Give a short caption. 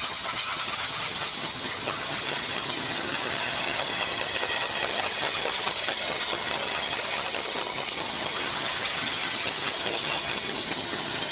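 Freight train cars (autoracks and boxcars) rolling past close by: a steady, loud run of steel wheels on rail, with wheels clicking over the track throughout.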